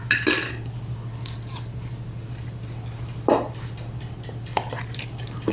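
Metal spoon set down on a ceramic saucer: one sharp clink about three and a half seconds in, with a few faint handling ticks near the end over a steady low hum.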